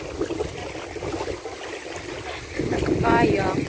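Wind buffeting the microphone, a flickering low rumble over steady outdoor noise, with a short drawn-out voiced 'oh' near the end.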